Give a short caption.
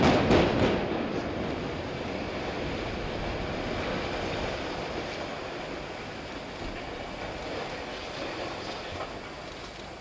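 Explosive demolition of a 12-storey tower block.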